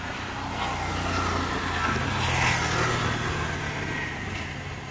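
A motor vehicle passing by: engine and road noise swelling to a peak about two seconds in, then fading away.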